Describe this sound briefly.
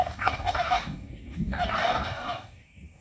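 Domestic fowl calling.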